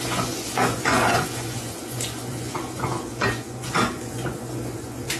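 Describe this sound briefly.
A metal spoon knocking and scraping against a frying pan and a plastic bowl as gravy is spooned in and the food is stirred, in irregular clinks over a steady low hum.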